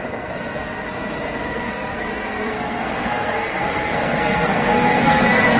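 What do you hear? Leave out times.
Siemens ES 64 F4 (Class 189) electric locomotive passing at low speed: a steady electric whine that grows louder as it nears and goes by.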